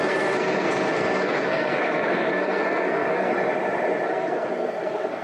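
Scale RC truck driving on the course, its engine-sound module giving a steady drone that slowly fades near the end.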